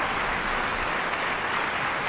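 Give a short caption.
Theatre audience applauding steadily.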